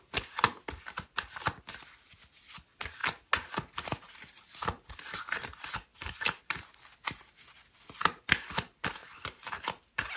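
A deck of tarot cards being shuffled by hand: a soft, irregular run of quick card flicks and snaps, thinning out briefly around two and seven seconds in.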